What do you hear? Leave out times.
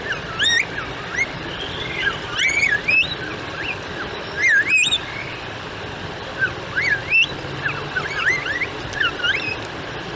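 Tristram's starlings calling.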